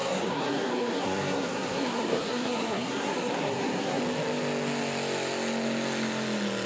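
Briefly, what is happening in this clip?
Antique pulling tractor's V8 engine running hard at high revs under load as it drags a weight-transfer sled. The pitch holds steady.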